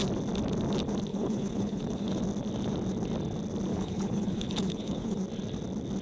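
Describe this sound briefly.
Loud, steady rush of wind on the microphone and tyre noise from a road bicycle rolling along asphalt, with scattered light clicks and rattles.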